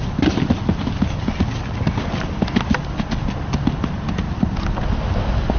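Hoofbeats of a horse cantering on arena sand as it jumps a small cross-rail fence, with the heaviest thud about half a second in, then irregular hoof strikes as it canters on.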